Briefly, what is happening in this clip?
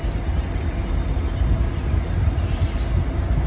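Diesel locomotive leading an approaching freight train, its engine giving a steady low rumble with a faint hum.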